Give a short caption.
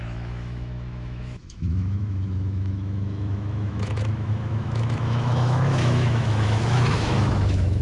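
Rally car engine revving hard, its pitch rising and falling with gear changes as it comes past.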